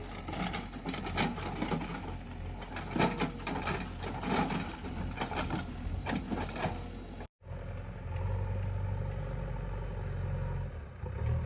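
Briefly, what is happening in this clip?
Heavy diesel engine of earthmoving machinery working under load, its low note rising and falling as it revs.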